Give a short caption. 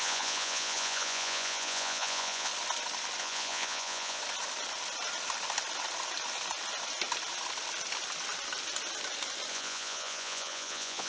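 Heavy thunderstorm rain, really coming down: a steady hiss of dense, fine drops.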